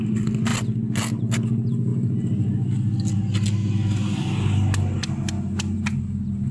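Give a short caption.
Honeybees buzzing in a steady, dense drone around their exposed nest, with scattered sharp clicks.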